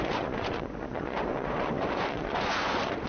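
Wind buffeting the microphone on the open deck of a moving ferry, coming in gusts that rise and fall.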